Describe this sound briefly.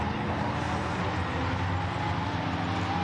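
Performance car engines accelerating hard through the gears with loud exhausts.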